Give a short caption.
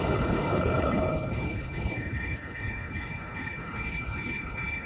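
Amtrak Pacific Surfliner bilevel passenger train passing a grade crossing.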